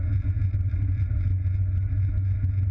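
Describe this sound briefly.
Wind rushing over a bike-mounted camera's microphone, together with the rumble of a track bike's tyres on the wooden velodrome boards at race speed.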